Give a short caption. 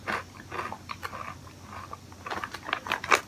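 A mouthful of Tortrix corn chips being crunched and chewed.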